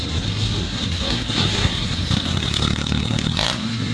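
Quad-bike (ATV) engines running at low speed in a slow-moving group, with a steady pitched engine note coming in about three seconds in and a single sharp click shortly after.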